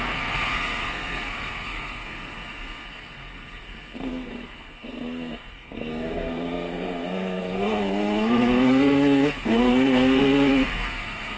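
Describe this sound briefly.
KTM 150 SX single-cylinder two-stroke dirt bike engine under riding load, revving up and falling back again and again as the throttle is worked.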